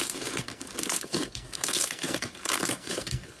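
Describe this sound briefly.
Slime squeezed, poked and stretched by hand, giving crisp crackling and popping in quick bunches.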